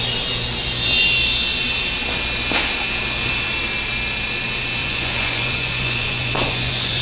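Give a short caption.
Blade mCX micro coaxial RC helicopter flying, its small electric motors and rotors giving a steady high whine in several pitches over a low hum, still in full function though dripping wet. A few sharp clicks break in.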